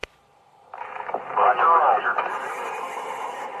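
A single sharp click, then a film soundtrack starts playing from the computer about a second in: a thin, radio-like voice over a steady hiss.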